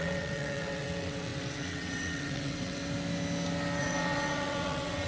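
Electric RC model biplane's outrunner motor and propeller heard in flight: a faint, steady pitched hum made of several held tones.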